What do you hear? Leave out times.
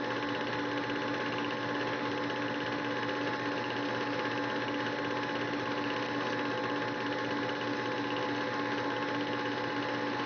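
Film projector running with a steady mechanical whir and hum.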